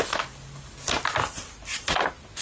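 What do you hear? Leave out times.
Pages of a thick art journal being turned and flipped.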